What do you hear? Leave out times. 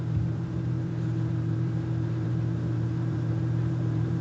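Dead air with no speech: a steady low electrical hum over faint hiss in the microphone line.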